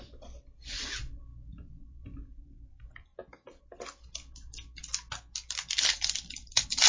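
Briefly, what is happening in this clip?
A cardboard trading-card box being opened and its stack of foil card packs taken out and set down, with clicks, scrapes and rustles.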